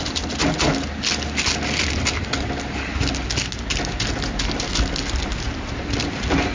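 Baking paper crinkling and rustling as gloved hands fold it over a flat minced-meat patty and press it down, with many small crackles throughout.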